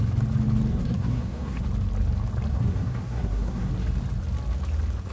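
Thick pepper sauce with palm oil simmering in a large pot, bubbling and popping softly, over a steady low hum.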